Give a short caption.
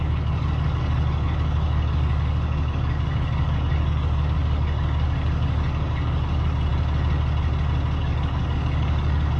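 Freightliner Columbia semi truck's diesel engine idling steadily while the emptied air system builds pressure back up before the air-ride suspension rises.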